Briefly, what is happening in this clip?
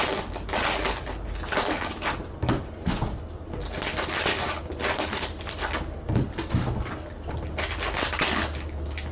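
Trading-card packs and cards being handled.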